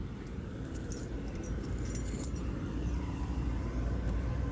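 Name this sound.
engine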